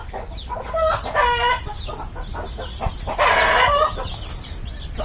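Chickens clucking and calling in short bursts, with a harsher, raspier call about two-thirds of the way through.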